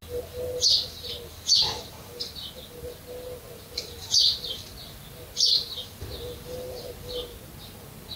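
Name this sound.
birds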